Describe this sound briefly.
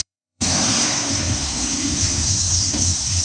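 Seat 600 engine, a small rear-mounted four-cylinder, running steadily at idle with the engine compartment open.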